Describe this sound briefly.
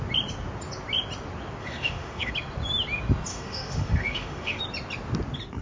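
Birds chirping.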